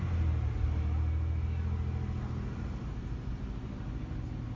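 Dennis Trident double-decker bus engine running as the bus travels, heard from inside on the upper deck: a steady low drone, a little louder from about half a second to two seconds in, then easing off.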